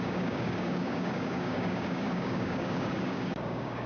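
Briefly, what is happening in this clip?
A large engine running steadily: a constant low hum under a hiss.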